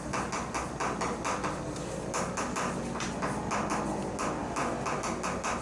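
Chalk writing on a chalkboard: an irregular run of short, sharp taps and clicks, about five a second, as characters are written.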